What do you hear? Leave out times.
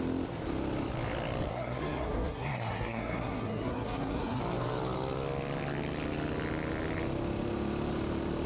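Quad bike (ATV) engine running under way, its pitch rising and falling again and again as the rider opens and closes the throttle.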